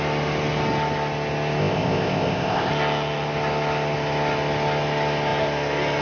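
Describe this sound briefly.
Small boat's motor running steadily at cruising speed, an even engine hum with water rushing past the hull.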